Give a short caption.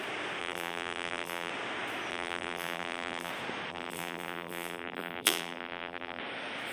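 Steady rushing noise.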